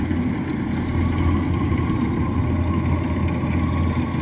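Rice combine harvester (the DC-93) running steadily at work in a ripe paddy, a constant diesel engine hum with machinery noise.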